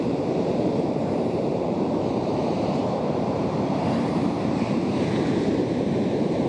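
Sea surf washing onto a beach in a steady rush, with wind buffeting the microphone.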